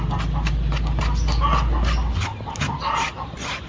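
A knife scraping and slicing the fibrous white flesh from a palm fruit into a bowl of water, in quick regular strokes about four a second. A low steady hum cuts off a little past halfway, and a few short animal calls sound between the strokes.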